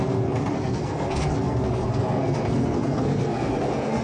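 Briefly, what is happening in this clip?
A small tourist train rolling steadily along its track, heard from aboard: a continuous rumble of the carriage with occasional clicks and clacks from the wheels.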